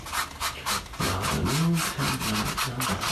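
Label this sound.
paintbrush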